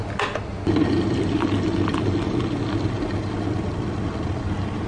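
Hot water poured from a kettle into a ceramic cup over a peppermint tea bag, a steady stream filling the cup. The pour starts about a second in, after a sharp click.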